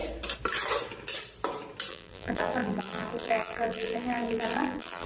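A steel spatula scraping and clanking against a metal kadhai, in quick irregular strokes, as vermicelli (sevai) is stirred and fried.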